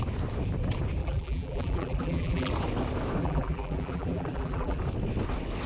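Wind buffeting the microphone and mountain bike tyres rumbling over a loose gravel and dirt track while riding downhill, with scattered clicks and rattles from the bike over the rough ground.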